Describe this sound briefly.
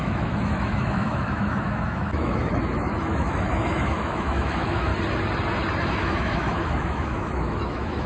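Steady highway traffic: cars and heavy trucks passing at speed, a continuous rush of tyre and engine noise.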